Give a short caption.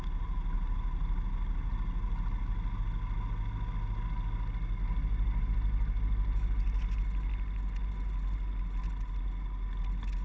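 Honda Dax 70cc's small air-cooled four-stroke single-cylinder engine running steadily as the bike cruises. It runs at an even, unchanging pace throughout.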